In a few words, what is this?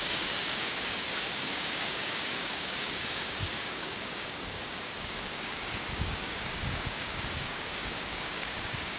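waterfall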